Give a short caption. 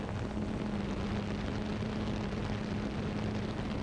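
Xiro Xplorer G quadcopter's motors and propellers running with a steady hum, picked up by the GoPro on board, over a wash of propeller and wind noise.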